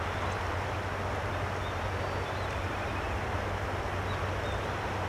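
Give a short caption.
Open-air rural ambience: a steady background hiss with a few short bird chirps.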